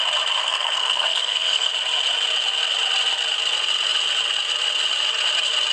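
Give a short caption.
Motor-driven train of 3D-printed plastic gears spinning submerged in water inside a sealed test box, running up in speed: a steady high whine with rattling and churning water, its lower tones rising slowly as the speed climbs. The water makes the gears take a lot of torque to spin.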